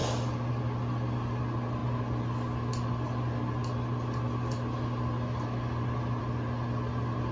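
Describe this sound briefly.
Haircutting scissors snipping through wet hair.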